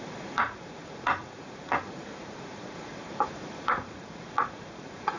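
Kitchen knife slicing button mushrooms on a wooden cutting board, the blade knocking on the board seven times. The knocks come about every two-thirds of a second, with a short pause after the third.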